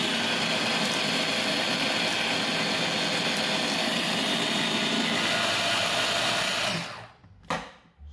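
Electric mini chopper (push-top food processor) running steadily for about seven seconds as it blends oats, apple and egg into a batter, then winding down. A single sharp click about seven and a half seconds in as its lid is lifted off.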